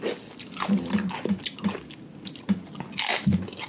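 Close-miked crunching and chewing of fried wonton-chip nachos topped with ahi poke: a run of small crackly crunches, with a louder crunch a little past three seconds in.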